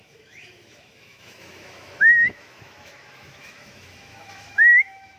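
A person whistling twice, about two and a half seconds apart, to call a pet Javan myna back. Each whistle is short and loud, and rises with a wiggle.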